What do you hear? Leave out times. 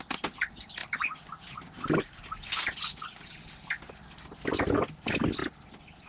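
Adhesive pinstripe tape being peeled off its backing strip and pressed along a car's sill by hand: scattered soft clicks and crackles, with a few short rustles.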